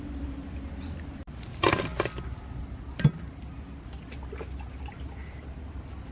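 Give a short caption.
Water splashing and trickling as raw shrimp are washed by hand in a basin.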